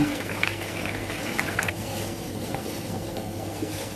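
Leftover hot frying oil crackling and sizzling in an empty nonstick frying pan, busier for about the first two seconds, then softer.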